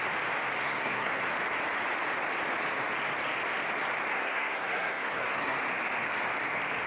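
Audience applauding, a steady, loud clapping that holds at one level.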